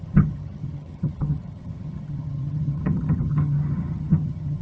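Knocks and handling noise on a fishing kayak over a steady low rumble while a hooked fish is played alongside. There is a short splash from the fish thrashing at the surface a little after three and a half seconds in.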